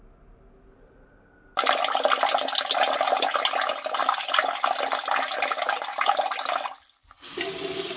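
A stream of urine splashing into the water of a toilet bowl, starting suddenly about one and a half seconds in and running for about five seconds. Near the end, after a brief break, a shorter and quieter rushing, water-like hiss.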